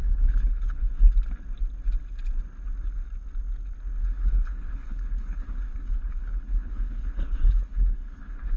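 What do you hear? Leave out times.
Mountain bike ridden down a rocky gravel trail, heard through a helmet-mounted camera: a steady heavy rumble of wind and vibration on the microphone, with tyres on loose stone and the bike rattling, and scattered sharp clicks and knocks.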